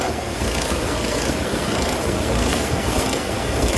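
Rustling and rubbing as hands smooth a large, freshly unrolled diamond-painting canvas flat on a cloth-covered table, over a steady low rumble.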